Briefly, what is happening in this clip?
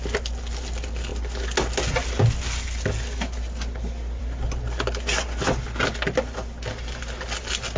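Trading-card packs being torn open and their foil wrappers crinkled, with cards handled and slid against each other.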